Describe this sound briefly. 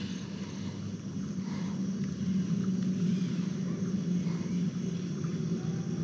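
A steady low engine drone that slowly grows louder, its pitch sinking a little as it goes.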